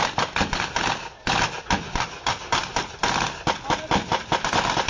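Rapid blank gunfire in a battle re-enactment: a stream of sharp shots, several a second, with a short break about one and a half seconds in.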